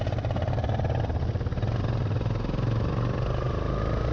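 Motorcycle engine running steadily under the rider as the bike moves along a street, its pitch rising near the end as it speeds up.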